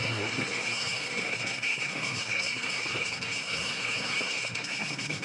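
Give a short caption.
Lada rally car's engine running hard on an ice track, its pitch rising and falling with the throttle and gear changes over a steady hiss of tyres on ice and snow.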